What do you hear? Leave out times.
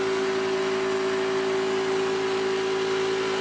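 A Yong Heng 4500 psi water-cooled high-pressure PCP air compressor runs steadily while filling an air tank. It makes a loud, even machine hum with a strong steady tone over a hiss.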